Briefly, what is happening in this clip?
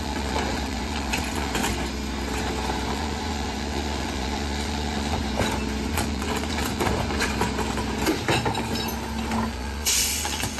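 Rear-loader garbage truck's diesel engine idling with a steady hum, while plastic wheeled trash carts are tipped by hand into the hopper, knocking and banging against its rim in clusters.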